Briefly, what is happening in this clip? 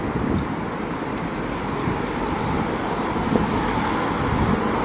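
Steady urban street ambience, mostly a low rumble of road traffic.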